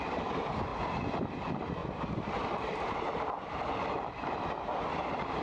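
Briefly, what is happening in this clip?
EMD WDG4 (GT46MAC) diesel-electric locomotive passing on a notched-up throttle.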